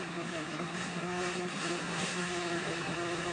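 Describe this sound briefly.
Claas Jaguar 980 self-propelled forage harvester running under load as it chops standing corn for silage. Its steady engine and cutterhead hum grows steadily louder as the machine comes closer.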